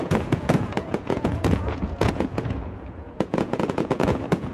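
Fireworks display: a rapid, irregular run of bangs and crackling from shells bursting overhead. It thins out after about two and a half seconds into a few separate louder bangs.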